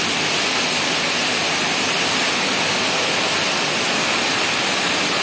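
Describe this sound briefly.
Steady rain falling, an even hiss without a break.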